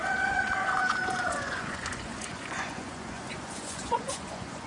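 A rooster crowing: one drawn-out call lasting about two seconds, then a short cluck a little after four seconds.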